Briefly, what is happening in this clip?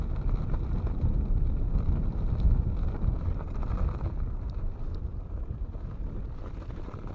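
Mountain bike riding over a snowy, rutted track, with the bike rattling over bumps, under steady wind rumble on the microphone.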